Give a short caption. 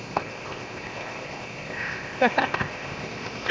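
Gentle seawater movement in a shallow bay, a steady wash.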